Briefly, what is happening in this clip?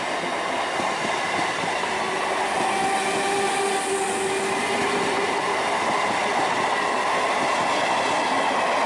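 Siemens-built EMU electric local train running past close by and moving away, with dense rolling noise and an electric traction whine of several tones that shift slowly in pitch.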